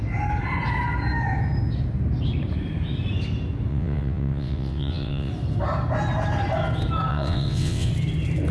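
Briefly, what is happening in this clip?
Birds calling: short high chirps throughout.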